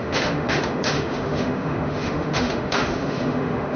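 Tarot deck being shuffled by hand: soft, irregular card slaps and flicks, the sharpest about three seconds in.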